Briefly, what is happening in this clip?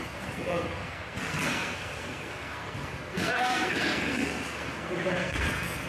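Grappling on gym mats: a few sharp thuds of bodies hitting the mat.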